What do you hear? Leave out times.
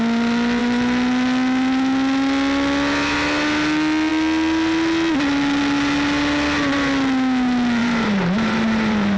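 Motorcycle engine heard from on board at speed, held in third gear through corners.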